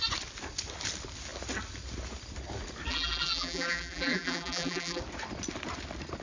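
Does (female goats) bleating to be fed: a high, wavering bleat right at the start and another about three seconds in, with a fainter call just after, over light footsteps crunching on dry leaves.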